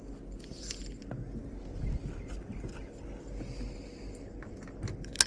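Handling noise from gloved hands on a spinning rod and reel: scraping and scattered clicks, with one sharp click near the end, over a low steady hum and wind rumble.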